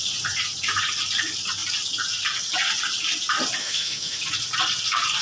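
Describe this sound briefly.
A steady hiss like running water from a tap, with faint knocks and handling noises from kitchen work beneath it.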